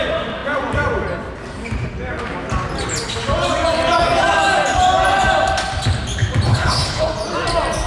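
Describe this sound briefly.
Basketball being dribbled on a hardwood gym floor, repeated thuds echoing in a large hall, under continuous voices and calls from players and spectators.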